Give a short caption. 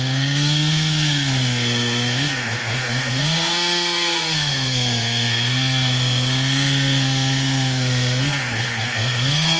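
Husqvarna 61 two-stroke chainsaw at full throttle, rip-cutting a log lengthwise into planks. The engine pitch repeatedly sags as the chain bites and picks back up.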